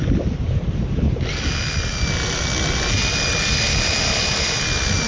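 Corded electric fillet knife running with a steady high motor whine as it slices through fish fillets. The whine is absent for the first second and a half, then starts and holds steady.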